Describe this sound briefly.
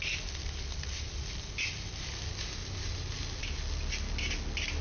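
Egg fried rice sizzling in a large steel wok as it is stirred and turned with a metal utensil.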